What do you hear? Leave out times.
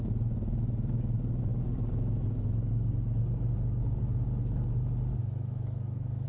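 Honda Rancher ATV's single-cylinder engine running steadily as the quad rolls through grass.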